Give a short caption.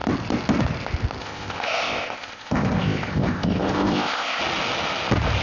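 Fireworks display: aerial shells going off in a continuous run of deep bangs and dense crackling.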